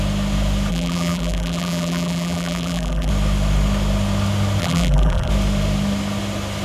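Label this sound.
washing machine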